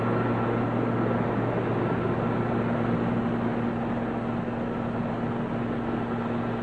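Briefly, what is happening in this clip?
Helicopter on a rig's helideck: steady rotor and turbine noise with a thin high whine, as it hovers just above the deck.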